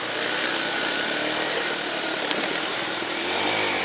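Motorcycle engine running under way, its pitch shifting slightly, beneath a steady rushing noise.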